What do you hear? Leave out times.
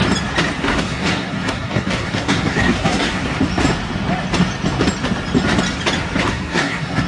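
Pakistan Railways passenger coaches rolling past at close range, their wheels clicking rhythmically over the rail joints, the sound fading as the train draws away.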